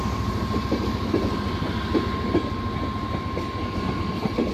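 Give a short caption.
Class 67 diesel locomotive 67014.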